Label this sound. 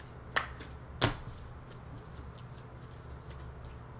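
card pack wrapper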